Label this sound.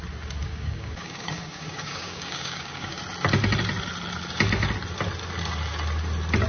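chopsticks on pan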